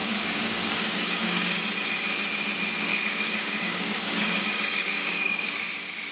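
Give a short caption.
Bench belt grinder running, with a small metal part held against the abrasive belt.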